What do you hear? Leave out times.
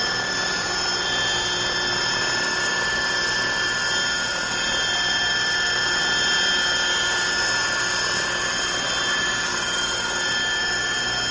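Frenzy 600E electric RC helicopter on a 5S battery pack hovering.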